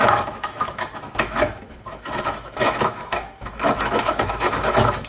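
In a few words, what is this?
scraping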